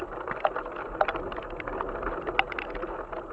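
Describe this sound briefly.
Wind rushing over a camera riding on a flying box kite, with the kite's sail and frame fluttering and rattling in many small, irregular ticks.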